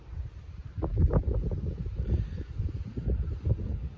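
Wind buffeting a handheld phone's microphone: an uneven low rumble in gusts that grows louder about a second in.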